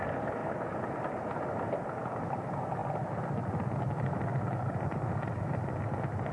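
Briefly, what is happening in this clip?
Submarine lava eruption recorded underwater: lava breaking out into seawater and chilling into pillows makes a continuous noisy rush with scattered faint crackles.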